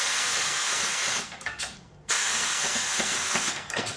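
Air-powered Kinyon-style power hammer run twice from its foot treadle: each run is a loud hiss of compressed air exhausting through its valves, lasting about a second and a half. A few sharp clicks and knocks follow as each run stops.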